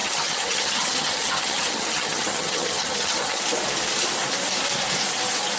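Sous-vide pork steaks, dried off, searing in a very hot wok: a steady sizzle full of fine crackles and spits.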